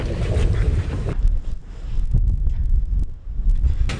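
Wind noise on the microphone: a steady low rumble that grows heavier about halfway through, with a few faint knocks.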